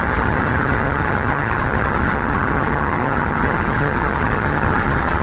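Steady dull background rush with a low hum underneath, unchanging throughout, with no distinct clicks from the relays.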